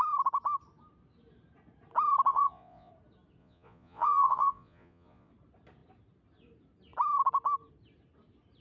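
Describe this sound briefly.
Zebra dove (perkutut) cooing.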